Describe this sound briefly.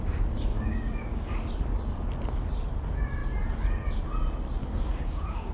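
Outdoor street ambience: a steady low background hum with scattered short, high chirps of small birds.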